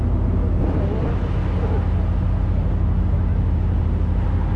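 Boat engine running steadily under way, a deep even hum, with the rush of water churned up in the wake.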